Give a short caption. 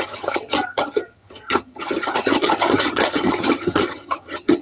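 Sticky slime being kneaded and pulled by hand in a bowl: a dense, irregular run of small wet clicks and pops.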